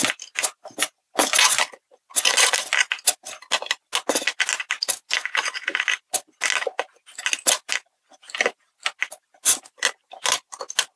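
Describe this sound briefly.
Irregular small clicks and taps of metal tweezers and a circuit board being handled on a wooden table while surface-mount components are placed and soldered by hand, coming in clusters with short quiet gaps.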